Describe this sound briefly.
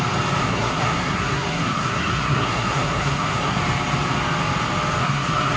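NJ Transit electric locomotive standing under the overhead wire, running with a steady machine hum and a few steady tones.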